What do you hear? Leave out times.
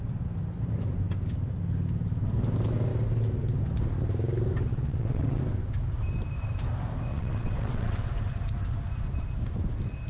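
Bánh tiêu dough deep-frying in a basin of hot oil, with scattered crackles and sizzling, over the low rumble of street traffic.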